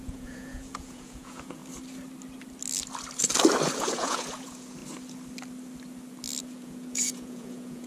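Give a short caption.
Water splashing and sloshing around a kayak while a hooked pike is reeled in.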